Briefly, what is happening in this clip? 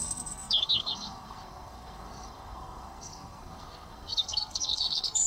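Songbirds singing in repeated bouts of high, quick phrases and rapid trills, with short pauses between bouts, over a faint steady background hum.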